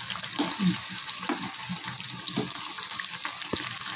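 Potato smileys deep-frying in hot oil: a steady sizzle with fine crackling. A few sharper clicks come from the steel perforated skimmer knocking the pan as the smileys are turned over.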